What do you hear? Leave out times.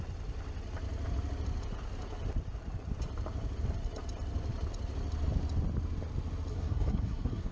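Honda X-ADV's parallel-twin engine running at low speed while the bike rides a gravel track. Heavy wind rumble on the helmet microphone runs over it.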